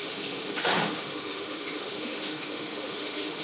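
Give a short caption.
Samsung 7.5 kg top-load washing machine with water rushing steadily in the drum during a wash cycle.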